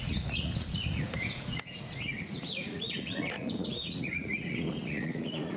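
Several caged cucak ijo (green leafbirds) singing against each other, a dense, overlapping stream of quick chirps and whistled phrases, over a low murmur of voices.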